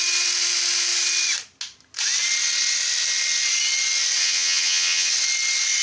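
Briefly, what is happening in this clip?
Makita 12V cordless driver running free with no load: the trigger is squeezed in gradually until the motor holds a steady high whine.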